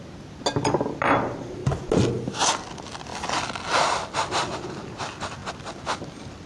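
A knife and food packaging handled while making sandwiches: after about a second of quiet, a run of clicks, scrapes and knocks, the sharpest a single knock about two seconds in, then lighter scraping and ticking.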